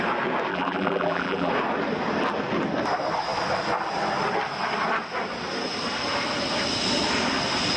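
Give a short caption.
Jet engine noise from a MiG-29 fighter's twin RD-33 turbofans in a display flight: a loud, continuous rush with a steady high whine on top.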